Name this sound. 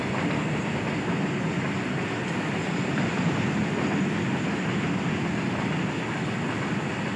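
freight train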